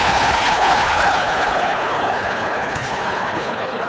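A volleyball thudding a few times as it is bounced or struck, over the steady noise of a crowd of voices in the venue.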